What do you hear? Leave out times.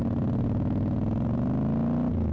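Triumph Scrambler 1200 XC's 1200 cc parallel-twin engine from the rider's seat. It runs steadily at cruising revs.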